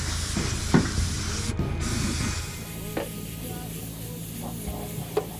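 Compressed-air paint spray gun hissing as paint is sprayed, with a short break when the trigger is let off about one and a half seconds in. The spraying stops about two seconds in, leaving a quieter low steady hum.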